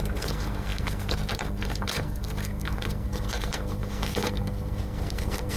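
Paper crinkling and tearing as a letter and its envelope are handled and opened, in a few short, sharp crackles over a steady low hum.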